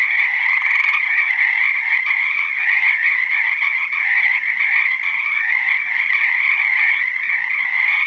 Metabolic Studio Sonic Division Archives:
Recording of Frogs taken at midnight on Owen's River Bank. Recorded on Zoom H4N